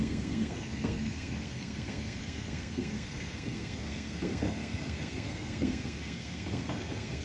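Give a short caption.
Heavy rain falling in a thunderstorm.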